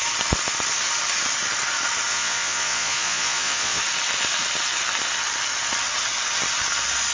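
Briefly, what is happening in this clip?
Raw bacon strips sizzling as they are laid into a hot nonstick frying pan.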